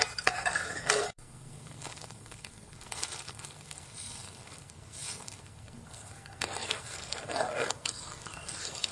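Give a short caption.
A metal ladle stirring coconut milk in an aluminium pot, the ladle clinking and scraping against the pot over the sloshing liquid. It comes in several stretches that stop and start abruptly.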